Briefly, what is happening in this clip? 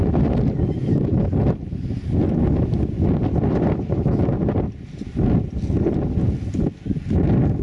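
Wind buffeting the microphone in gusts: a loud, low, uneven rumble that eases briefly a few times.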